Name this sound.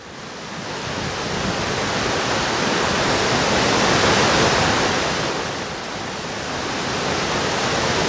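waterfall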